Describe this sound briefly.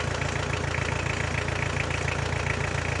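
Mitsubishi 4D56 four-cylinder diesel engine starting up almost at once.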